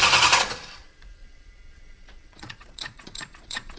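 Starter cranking the 1979 Chrysler Cordoba's V8 over in steady, rapid pulses without it catching, cut off abruptly under a second in; the new carburetor's float bowl has not yet filled with fuel. A run of light, irregular clicks follows near the end.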